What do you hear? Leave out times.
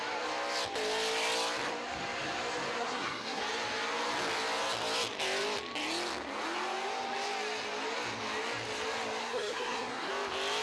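Supercharged V8 of an HSV E Series Clubsport held at high revs through a burnout, the rear tyres spinning and squealing.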